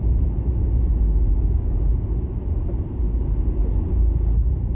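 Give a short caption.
The engine and tyres of a vehicle driving along a town street: a steady low rumble, with the engine's hum rising above it several times as it pulls away.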